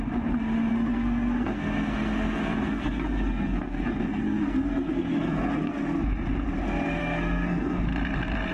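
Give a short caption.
Caterham 420R's four-cylinder engine pulling hard on a fast lap, heard from an onboard camera: its pitch climbs through each gear and drops back at the upshifts, several times. A steady wind rush from the open cockpit runs underneath.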